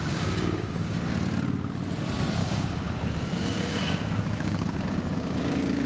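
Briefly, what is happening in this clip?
A procession of motorcycles riding past, their engines running and revving unevenly.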